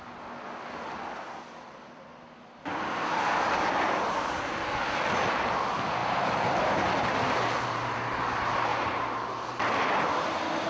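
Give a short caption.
Road traffic passing close by: cars going past one after another.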